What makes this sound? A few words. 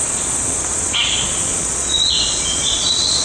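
dollarbird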